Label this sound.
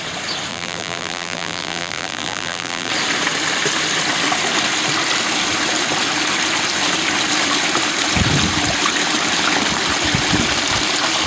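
water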